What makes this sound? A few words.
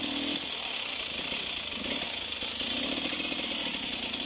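dirt bike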